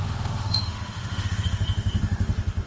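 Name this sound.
vehicle engine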